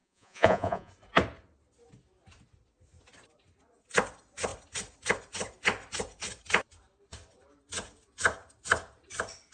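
Kitchen knife slicing a green onion on a wooden cutting board: sharp, even chops about three a second, starting about three and a half seconds in. Two louder knocks come about half a second in.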